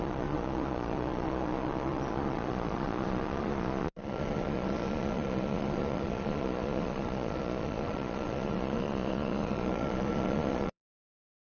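Steady machinery hum on board a container ship, with a rushing noise over it. The sound breaks off for an instant about three and a half seconds in, carries on with a thin steady whine added, and stops abruptly near the end.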